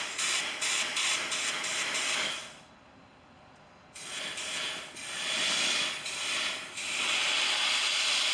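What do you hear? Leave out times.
Compressed air hissing through an A/C line from an air nozzle, purging the old flush out of the system. It comes first in short, broken spurts as the air is feathered, pauses.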